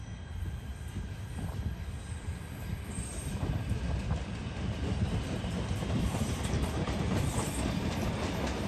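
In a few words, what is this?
train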